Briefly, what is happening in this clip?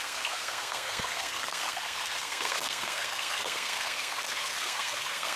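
Shallow stream trickling over rocks, a steady rush of running water.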